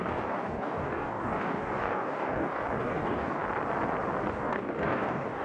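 Steady wind buffeting the microphone on a moving tour boat, mixed with the boat's engine and water noise underneath.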